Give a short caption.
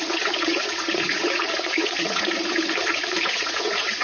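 Water running steadily, as from an open tap or pipe, with scattered rustles and knocks as a feed sack is handled.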